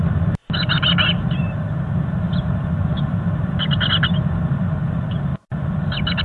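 Chickadee calls: three short bursts of rapid high notes, each a quick run of about half a dozen notes, over a steady low hum. The sound cuts out completely for an instant twice.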